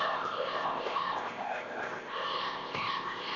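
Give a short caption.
A basketball dribbled and bouncing on a hardwood gym floor, with players and spectators shouting in the echoing gym.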